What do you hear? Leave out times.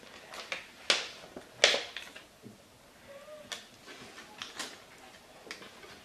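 Siberian kittens playing on a wooden floor: irregular scrabbles, skids and knocks of paws and claws on the boards and against a plastic toy, some sharp and some soft, in quick scattered flurries.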